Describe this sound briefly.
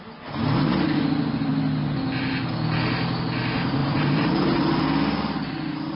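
A lorry engine pulling away and accelerating.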